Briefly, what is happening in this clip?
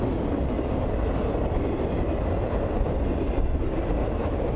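Freight cars of a long mixed train, autoracks, tank cars and covered hoppers, rolling past close by: a steady rumble and rattle of steel wheels on the rails.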